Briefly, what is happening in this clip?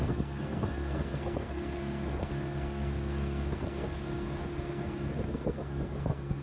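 Outboard motor running steadily at speed, pushing a small fishing boat across choppy water, with a steady engine hum and wind buffeting the microphone.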